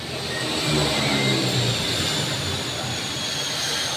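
Engine noise on an airport apron: a low rumble, loudest about a second in, under a high whine that slowly falls in pitch.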